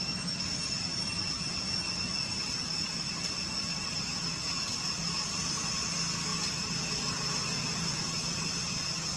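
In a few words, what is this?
engine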